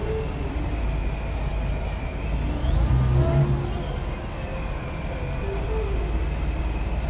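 Jeep Wrangler Rubicon driving slowly in city traffic: steady low engine and road rumble, swelling briefly about three seconds in, with faint street sounds over it.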